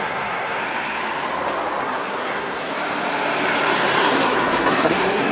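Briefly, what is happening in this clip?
Scania double-decker coach driving past close by.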